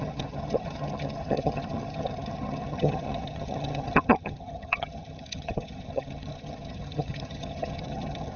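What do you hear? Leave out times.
Underwater sound picked up by a diving camera.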